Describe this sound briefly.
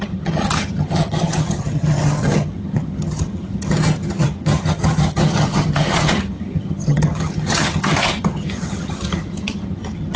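A small knife cutting and scraping along packing tape on a cardboard shipping box, with the tape pulled and peeled back and the cardboard knocking and rustling, in irregular clicks and scrapes.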